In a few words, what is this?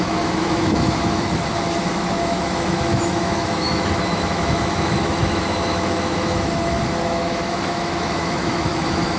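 diesel railcar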